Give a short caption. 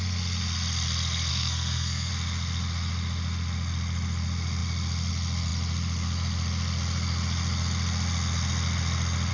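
John Deere 4620 tractor's six-cylinder diesel engine running steadily under load as it pulls a soil finisher, growing gradually louder as the tractor approaches.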